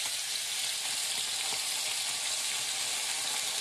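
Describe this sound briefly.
Pork rib pieces sizzling in hot oil in a wok while braising sauce paste is added and the ribs are stirred.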